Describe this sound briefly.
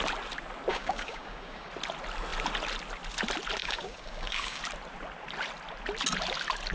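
Hooked brown trout splashing at the surface of a shallow stream as it is played in, a run of irregular splashes over running water.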